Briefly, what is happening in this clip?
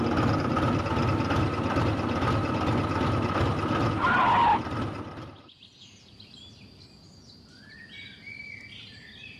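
A homemade toy tractor running: a steady mechanical whir with a constant high whine.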